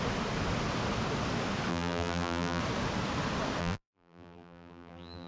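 Loud, steady rushing of river water, cut off abruptly about three and a half seconds in. After a moment's silence comes a much quieter hiss with a few short high chirps.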